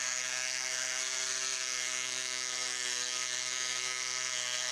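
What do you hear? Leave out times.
Homemade 1.6 cc twin-cylinder boxer model diesel engine running with its propeller, a steady high-pitched buzz. It runs poorly: the owner finds the rear cylinder fills better, so the front cylinder barely fires.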